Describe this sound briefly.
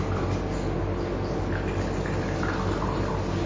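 A steady hum from a running appliance, with a few faint light ticks and rustles as herbs and green onion are laid into a bowl.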